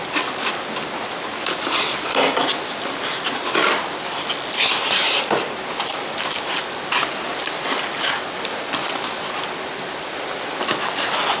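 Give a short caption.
Cardboard box and its styrofoam packing being handled and opened by hand: scattered rustles, scrapes and sharp knocks.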